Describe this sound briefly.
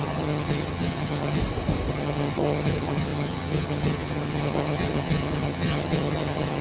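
Freight train's open box wagons rolling past on the rails: a continuous rumble with a rapid, uneven clatter of wheels on the track.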